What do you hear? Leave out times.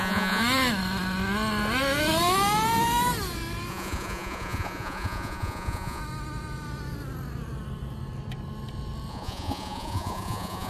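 Traxxas T-Maxx 3.3 nitro RC truck's small two-stroke glow engine.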